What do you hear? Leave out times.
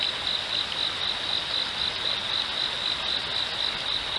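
An insect, cricket-like, chirping continuously in a high, evenly pulsing trill, over the steady hiss of river water running over a shallow riffle.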